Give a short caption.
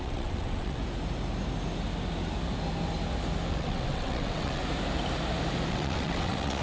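Road traffic on a city street.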